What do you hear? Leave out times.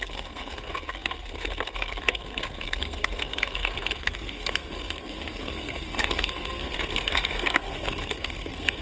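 Mountain bike rolling over a dirt and gravel track, heard from a camera on the bike or rider. Wind on the microphone gives a steady low rumble, and a constant scatter of small clicks and rattles comes from the tyres on stones and the bike shaking.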